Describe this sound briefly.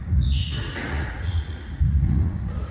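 Squash rally.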